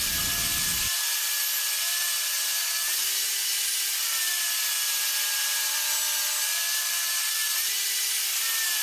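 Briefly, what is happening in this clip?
Table saw ripping a redwood board into strips: a steady high-pitched blade whine that changes tone abruptly a few times between passes.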